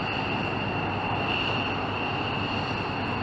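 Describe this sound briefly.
McDonnell Douglas F-15 Eagle's twin turbofan engines running at low power as the fighter rolls out along the runway after landing.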